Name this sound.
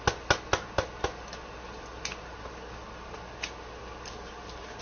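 simmering sauce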